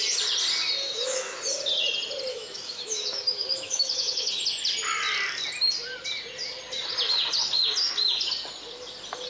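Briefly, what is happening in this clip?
Several woodland songbirds singing over one another in a dense chorus of high, quick, trilling phrases.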